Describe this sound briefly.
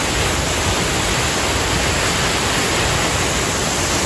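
Waterfall on the Bighorn River pouring into a narrow rock canyon: a loud, steady rush of falling water that does not change.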